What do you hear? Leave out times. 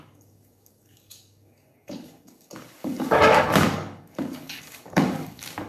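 Hands kneading a wet wheat-flour dough mixed with green chickpeas in a steel plate: irregular soft thuds of the dough being pressed and turned against the metal.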